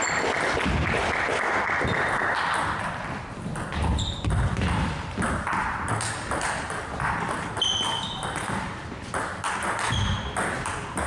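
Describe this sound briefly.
Table tennis rally: the ball clicking sharply off the table and the rubber-covered bats in quick alternation, each hit with a brief high ping, keeping on for the whole exchange.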